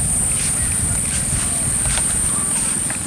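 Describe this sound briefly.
A steady, high-pitched insect chorus drones without a break, with a low rumble underneath.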